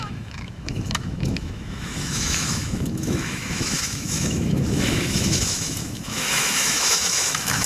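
Alpine ski edges carving and scraping across firm groomed snow, a loud hiss that swells as the skier passes close about seven and a half seconds in, over a steady low rumble of wind on the microphone.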